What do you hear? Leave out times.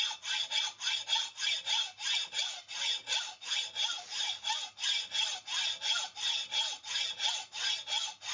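Hand hacksaw cutting through a solid block of cast iron clamped in a bench vice, in steady, even back-and-forth strokes with a ringing edge to each stroke.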